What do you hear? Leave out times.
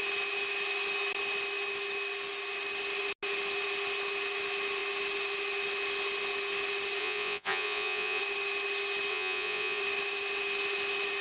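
Metal lathe running with a steady whine while a narrow ground grooving tool undercuts a spinning bronze crosshead casting.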